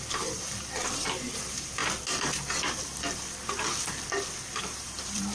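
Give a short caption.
Wooden spatula stirring onions and spices frying in oil in a pressure cooker pot. A steady sizzle runs throughout.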